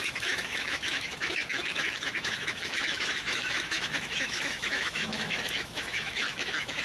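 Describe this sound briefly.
A large flock of mallards quacking and chattering continuously, many calls overlapping without a break.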